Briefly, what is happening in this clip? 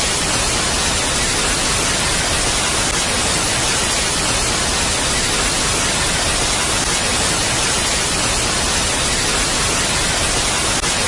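Steady static hiss, an even rushing noise spread over all pitches that does not change, played as the 'sound' of Pluto's moon Nix.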